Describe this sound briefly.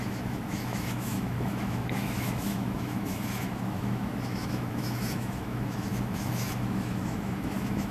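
Felt-tip marker writing on paper, faint and in short strokes, as small circles and letters are drawn, over a low steady hum.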